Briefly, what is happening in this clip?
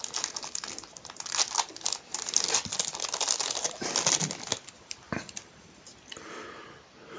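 Small plastic zip bag crinkling and rustling as it is handled and opened.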